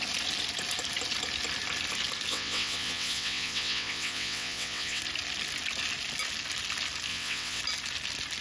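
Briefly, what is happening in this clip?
Beaten egg with glass noodles and minced pork sizzling and crackling steadily in plenty of hot oil in a wok as it is poured in, deep-frying into a puffy, crisp Thai-style omelette. A few sharp ticks stand out over the frying.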